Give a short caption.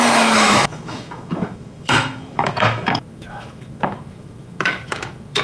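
Bosch plunge router cutting plywood.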